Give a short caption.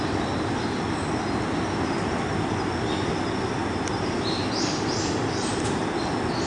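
Forest ambience.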